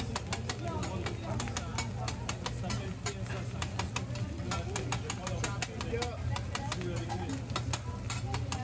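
Metal spatulas clacking and scraping on a steel teppanyaki griddle as fried rice is chopped and turned, in rapid irregular clicks several a second, over a steady low hum.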